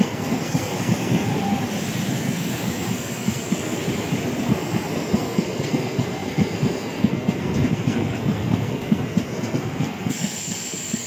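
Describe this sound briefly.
MEMU electric multiple-unit train rolling past.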